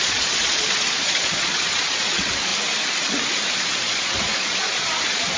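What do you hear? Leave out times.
Water falling in drops and thin streams from a mossy rock face of a waterfall and splashing onto wet rock: a steady, even hiss like heavy rain.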